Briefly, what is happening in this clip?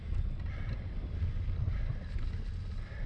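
Wind rumbling on the microphone of a cyclocross rider's onboard camera while riding.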